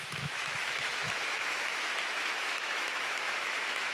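An audience applauding steadily in a hall, a dense even patter of many hands clapping that starts as the guest of honour is announced.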